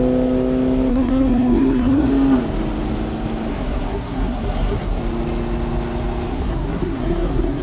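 McLaren MP4-12C's twin-turbo V8 heard from inside the cabin on a hot lap. The engine pulls with its pitch rising slowly, then drops suddenly at a quick upshift about two and a half seconds in and holds a steady, lower note.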